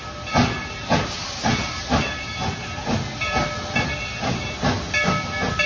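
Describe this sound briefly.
Steam locomotive of the Dollywood Express chuffing past at close range, with hissing steam. Its exhaust beats come quicker as it gathers speed, and a bell rings over and over.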